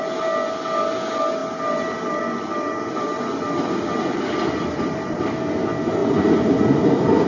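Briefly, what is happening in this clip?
Keikyu 2100-series electric train approaching and passing close by.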